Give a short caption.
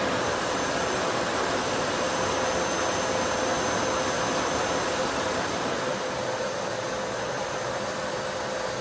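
Kärcher SE 5.100 spray-extraction vacuum cleaner running.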